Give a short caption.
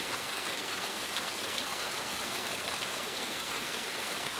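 A rocky mountain stream and small waterfall rushing steadily over boulders, an even, unbroken rush of water.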